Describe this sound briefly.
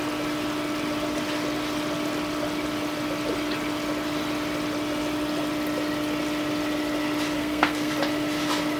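Aquarium pump humming steadily over a soft wash of running water, with a few faint clicks.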